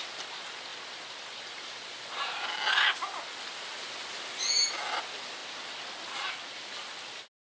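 Blue-and-gold macaws giving short harsh squawks, a loud one about three seconds in and a shorter, wavering one near five seconds, over a steady hiss. The sound cuts off suddenly near the end.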